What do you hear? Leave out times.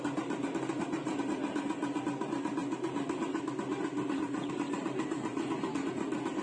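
Steady, rapid ringing and beating of Ganga aarti bells and drums, dense and unbroken.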